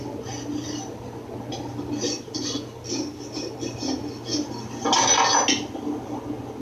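A farrier's rasp filing the hoof wall and the edge of a nailed-on steel horseshoe: repeated rasping strokes, about two a second, with one louder scrape just before five seconds in. It is heard through a TV speaker, with a steady low hum under it.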